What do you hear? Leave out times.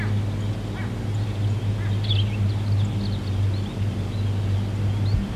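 Wild birds calling.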